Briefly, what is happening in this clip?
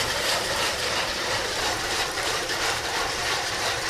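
Bizon Z056 combine harvester at work close by: its diesel engine running under load under a dense, steady rattle of the threshing and straw-walker machinery, with fast ticking throughout.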